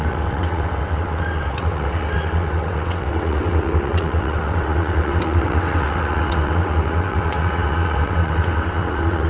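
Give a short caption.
Freight cars moving slowly through a rail yard.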